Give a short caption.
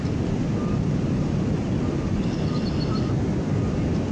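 Wind buffeting the microphone over a flowing river, a steady low rumble.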